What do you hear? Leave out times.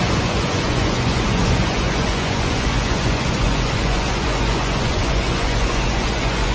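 Heavy rain falling steadily on trees, grass and pavement: a dense, even hiss that swells a little now and then.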